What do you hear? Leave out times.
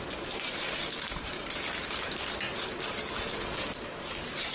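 Aluminium foil crinkling and crackling as hands grip and pull a foil lining out of a baking dish, with many small sharp crackles throughout.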